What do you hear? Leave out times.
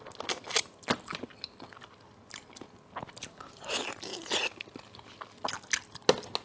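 Close-miked biting and chewing of braised pig's trotters: wet smacking clicks of the mouth on soft skin and meat.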